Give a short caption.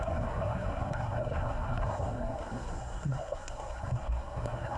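Underwater sound picked up by a submerged camera: a steady muffled hum and low rumble, with scattered faint clicks and crackles.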